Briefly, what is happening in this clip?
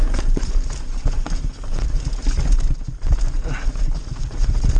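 Mountain bike riding fast down a loose dirt downhill trail: constant rattling and clattering of the bike over stones and roots, tyres crunching on dirt, under a heavy rumble of wind on the camera's microphone.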